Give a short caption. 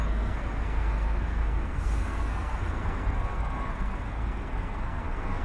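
Urban road traffic: a steady rumble of passing cars and buses, with engine hum that swells and fades a couple of times and a faint rising whine early on.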